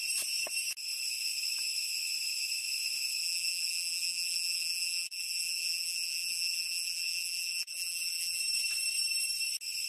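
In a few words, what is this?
knife chopping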